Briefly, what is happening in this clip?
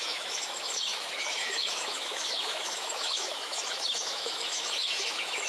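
A chorus of small songbirds chirping and singing rapidly over the steady rush of running water.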